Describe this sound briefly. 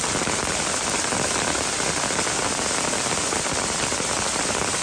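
Heavy downpour: rain falling hard and steadily, a dense, even patter with no letup.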